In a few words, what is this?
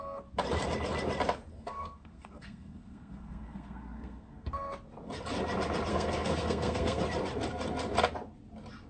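sewing machine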